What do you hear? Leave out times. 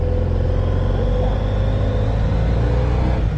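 BMW F800GS parallel-twin motorcycle engine running steadily under way, with wind rush on the helmet-mounted camera's microphone.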